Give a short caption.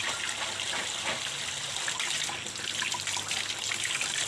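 Water trickling steadily from a PVC pipe, with irregular splashing and sloshing as baby diapers are washed by hand under the flow.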